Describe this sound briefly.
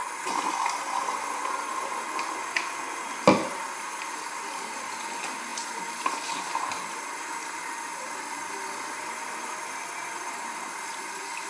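Bathroom sink tap running steadily into the basin.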